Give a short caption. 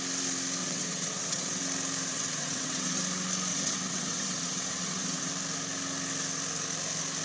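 Radio-controlled lawn mower running steadily with an even engine hum.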